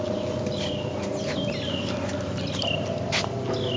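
Birds chirping, short falling notes repeated every second or so, over a steady low hum.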